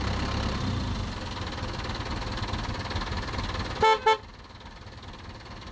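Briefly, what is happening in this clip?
Remote-control toy dump truck.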